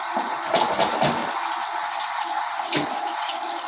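Kitchen tap running steadily into a sink while a wooden cutting board is washed under it, with a few sharp knocks and clatters about a second in and again near the end.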